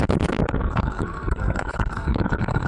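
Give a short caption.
Wind buffeting the microphone of a bicycle-mounted action camera while riding, with a heavy low rumble and many sharp knocks and rattles as the bike rolls over the road.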